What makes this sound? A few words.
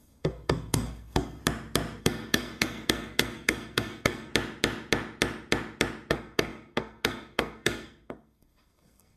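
tapping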